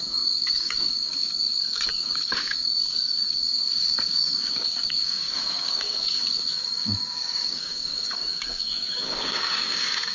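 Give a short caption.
Hoof knife paring and cleaning an elephant's foot: faint scrapes and clicks over a steady, high-pitched insect drone.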